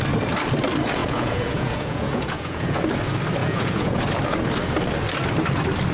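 Four-wheel-drive pickup running, heard from inside the cab: a steady low engine drone under a dense clatter of small rattles and knocks as the truck bounces over rough ground.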